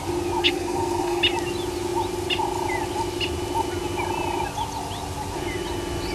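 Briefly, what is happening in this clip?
Wild birds chirping and calling many times.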